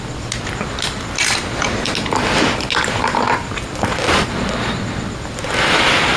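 Hard plastic toy pieces being handled: a scatter of small clicks and knocks as toy trains and a toy figure are picked up, turned over and set down, followed by a softer scraping rustle near the end.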